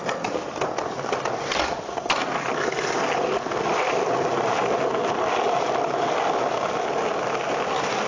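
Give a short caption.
Skateboard wheels rolling on concrete and asphalt, with sharp tail pops, trucks grinding along rails and ledges, and board landings clacking.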